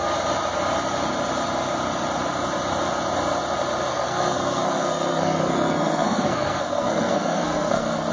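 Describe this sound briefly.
Heavy diesel machinery running steadily: a tracked aggregate-pier (Geopier) rig and a compact track loader, with a constant droning hum.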